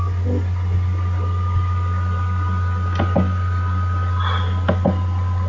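A steady low hum with two pairs of short, sharp knocks, the first pair about three seconds in and the second near five seconds.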